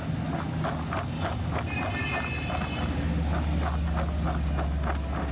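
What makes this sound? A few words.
fries tossing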